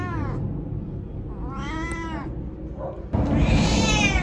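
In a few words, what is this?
cat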